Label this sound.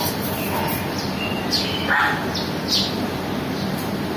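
dog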